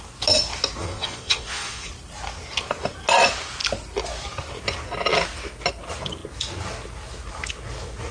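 Metal utensil and chopsticks clinking and knocking against a ceramic soup bowl, with a sharp knock about half a second in and a louder one a little after three seconds, and small clicks between. Near the end, noodles are lifted and eaten.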